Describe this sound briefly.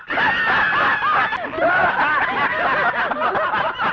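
Several men laughing hard together, many overlapping peals of laughter.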